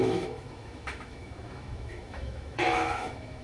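Metal lid lifted off a metal cooking pot of dum biryani: a short metallic scrape as it comes away, a faint click about a second in, and a sudden clank that rings briefly near three seconds in.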